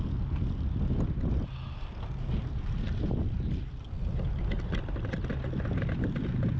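Steady low rumble of a bicycle rolling over paving stones, with wind buffeting the microphone and light rattling clicks about four and a half to five and a half seconds in. The sound drops out for an instant near the end.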